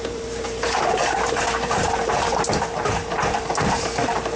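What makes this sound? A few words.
water tank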